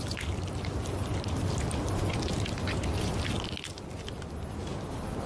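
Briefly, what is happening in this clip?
Scrabbling and clicking of a yellow scorpion (deathstalker) and a camel spider fighting on sand. Many short sharp clicks sound over a steady rustle.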